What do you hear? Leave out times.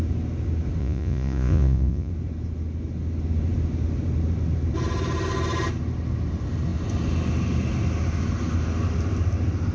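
Steady engine and road rumble inside a Changan car's cabin while driving.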